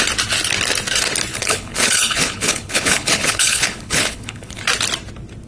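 Kellogg's Chocos cereal pieces poured and shaken from the packet into a stainless steel bowl, clicking and rattling on the bare metal in quick uneven patters. The pouring stops about five seconds in.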